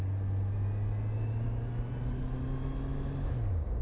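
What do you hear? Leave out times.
Motorcycle engine running steadily while riding on the road.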